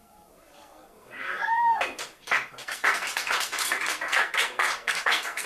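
Audience clapping and cheering after a hush. About one and a half seconds in, one voice whoops with a rising-and-falling call, and the clapping breaks out right after it and runs on thickly.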